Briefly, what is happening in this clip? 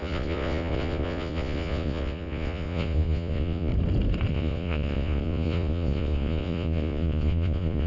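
Mountain bike riding fast down rocky, stone-paved and gravel singletrack, picked up by a microphone on the bike.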